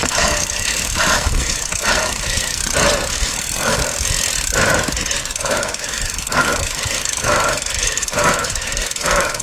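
A mountain-bike rider breathing hard from exertion, in a steady rhythm of about one breath a second, over the low rumble of the bike rolling over rough ground.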